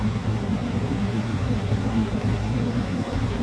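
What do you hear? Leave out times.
Steady room background hum and hiss, a fan-like drone with a low steady tone and no other events.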